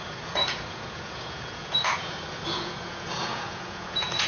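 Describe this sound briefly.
Computer mouse clicking a handful of times over faint room tone.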